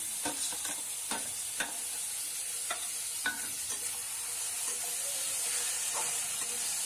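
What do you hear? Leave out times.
Chopped onion, green chillies and ginger-garlic frying in hot oil in a wok: a steady sizzle, with a spatula scraping and clicking against the pan as the mixture is stirred.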